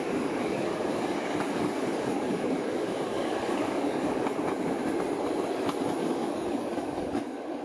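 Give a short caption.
PKP Class EP07 electric locomotive pulling a passenger train away from a station, with a whine that rises in pitch as it gathers speed past.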